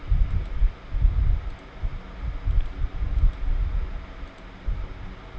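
A computer mouse clicking several times, faint and sharp, over irregular low muffled thumps.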